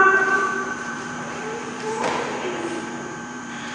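The tail of a long, held voice call fading away in the first second, then quiet room tone with a faint knock about two seconds in.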